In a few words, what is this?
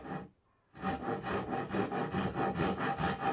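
hand tool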